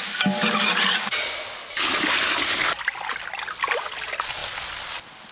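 Sliced onions sizzling in oil in a large aluminium pot while a metal ladle stirs and scrapes them, then wet, splashy squelching as a hand mixes a watery paste.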